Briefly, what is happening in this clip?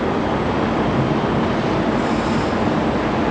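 Steady rumbling wash aboard a moving rail ferry: a low engine drone under wind and choppy water.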